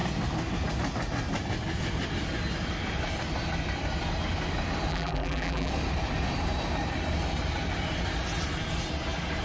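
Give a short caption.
Empty potash covered hopper cars of a freight train rolling past, steel wheels clattering over the rail with a steady, loud rumble.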